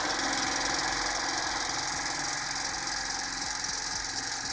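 Firman portable petrol generator engine running steadily just after catching on its electric key start. It eases to an even run within the first second. The engine is warm and was started with the choke left off.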